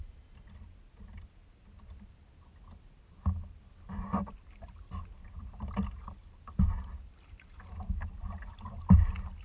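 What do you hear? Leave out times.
Kayak being paddled on choppy water.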